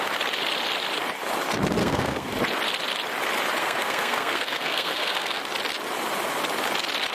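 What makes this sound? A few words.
wind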